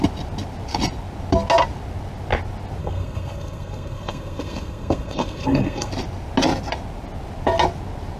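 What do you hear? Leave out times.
Scattered clinks, knocks and scrapes of bricks and clay stove pipe being handled and shifted at a small brick stove.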